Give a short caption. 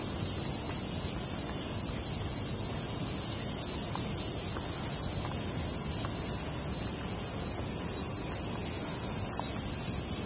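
A dense, unbroken chorus of insects: a steady high-pitched shrill that holds level and pitch without a break, over a low background rumble.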